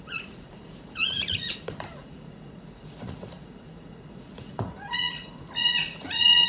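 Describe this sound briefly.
Premature goat kid bleating in thin, high-pitched, squeaky cries.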